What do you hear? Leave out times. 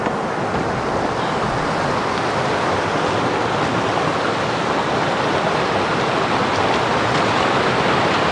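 Rushing water of a shallow, rocky mountain stream.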